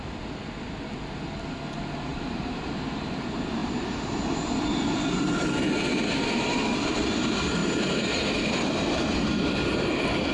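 Alstom Citadis tram passing close by: a rumble of wheels on rail with a steady whine of several tones from its electric drive, growing louder as it nears.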